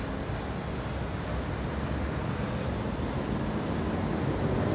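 Busy city street ambience: a steady din of traffic noise.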